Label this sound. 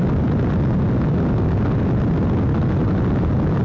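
wind noise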